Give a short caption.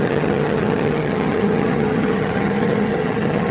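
A BDŽ class 46 electric locomotive pulling a passenger train away from a station.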